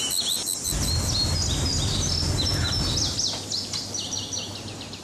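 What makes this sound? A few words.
bird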